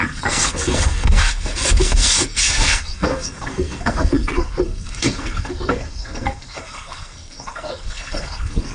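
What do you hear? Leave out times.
Irregular knocks, clatter and rustling of fishing gear being handled in a small boat.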